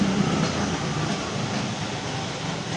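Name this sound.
vehicle engine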